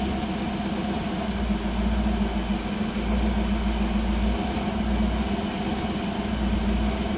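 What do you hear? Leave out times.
Ford 302 small-block V8 with 351 Windsor heads idling steadily.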